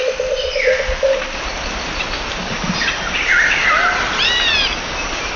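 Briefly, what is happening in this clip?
Wild birds calling.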